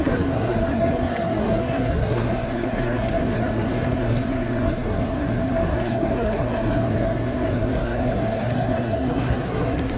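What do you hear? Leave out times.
Volvo B9TL double-decker bus heard from inside, engine and running noise steady.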